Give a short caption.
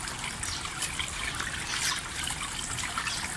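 Water from a homemade bird-bath fountain trickling and splashing into its basin, faint and steady.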